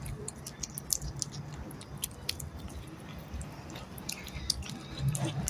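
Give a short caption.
Cat chewing and biting a chunk of raw steak, faint, with quick irregular clicks of teeth on meat throughout.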